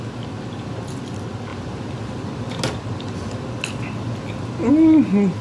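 A person chewing a mouthful of food, with a few sharp mouth clicks. About five seconds in comes a short two-note hum, rising then falling.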